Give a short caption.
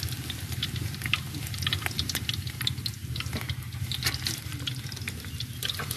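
Boiled eggs frying in hot oil in a steel karahi, the oil sizzling with many small crackling pops as the eggs are lifted out with a metal slotted spoon onto a steel plate, over a steady low hum.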